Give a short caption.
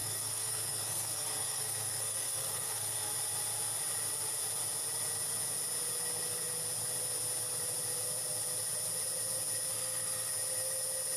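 Homemade CNC milling machine milling a cam: the spindle runs steadily while an end mill cuts the cam's profile, a continuous machining noise with a steady high whine over a low hum.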